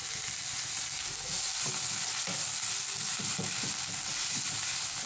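Chopped spring onion whites, garlic and green chilli sizzling in hot oil in a nonstick pan over a high flame, stirred with a wooden spatula that scrapes and taps against the pan. The sizzle grows louder about one and a half seconds in, when the stirring begins.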